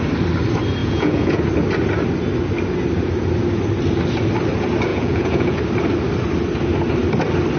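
Backhoe loader's diesel engine running steadily as the rear arm and bucket work, with a few short knocks through it.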